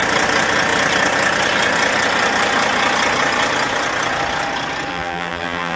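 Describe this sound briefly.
International semi-truck's Caterpillar diesel engine idling steadily, heard close up at the open engine bay.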